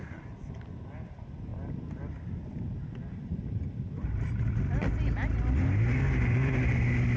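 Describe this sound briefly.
Snowmobile engine running nearby.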